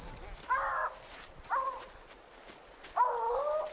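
Hunting hounds baying on a mountain lion's trail: three calls, about one, two and three and a half seconds in, the last the longest.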